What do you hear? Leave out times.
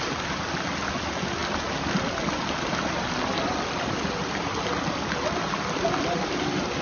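Steady splashing and pattering of water falling onto a swimming pool's surface from spray jets, mixed with a swimmer's backstroke splashes.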